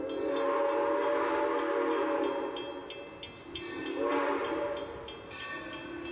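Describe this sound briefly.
Whistle of Mikado 2-8-2 steam locomotive 3025 sounding the grade-crossing signal: long, long, short, long.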